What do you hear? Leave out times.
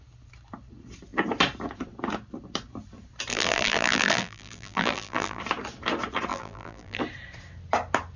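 A tarot deck shuffled by hand: several short bursts of rapid card clicks and riffles, with quiet pauses between them.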